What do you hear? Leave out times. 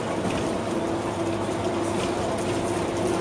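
Large bus in motion: steady engine and road noise with a constant hum and a steady whine.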